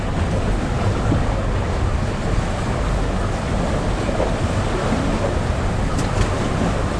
Chania, Crete, at the lighthouse
on the stones at the lighthouse
Chania, Greece